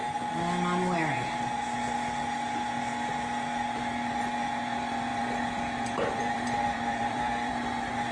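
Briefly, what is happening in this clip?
Electric stand mixer running steadily on low speed (about setting two) while liquid is poured into the flour; its motor gives a steady whine.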